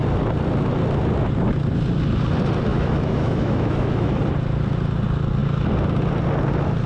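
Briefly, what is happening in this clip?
Motorcycle engine running steadily while riding, with wind rushing over the microphone; the engine's hum shifts only slightly in pitch.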